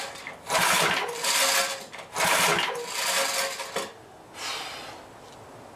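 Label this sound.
pull starter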